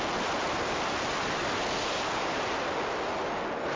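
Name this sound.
wind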